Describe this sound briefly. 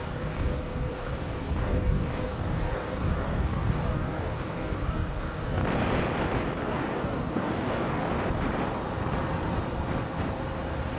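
Yamaha R125's 125 cc single-cylinder four-stroke engine running at a steady note while riding, over rumbling wind and road noise.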